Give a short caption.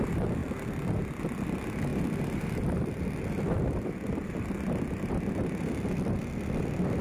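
A motor vehicle engine running steadily with wind rush on the microphone while moving along a dirt road.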